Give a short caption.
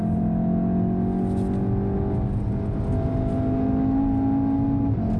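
2014 VW Golf VII R's turbocharged four-cylinder engine, heard from inside the cabin over road and wind noise.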